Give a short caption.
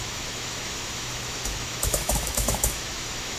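Typing on a computer keyboard: faint keystroke clicks in two short runs.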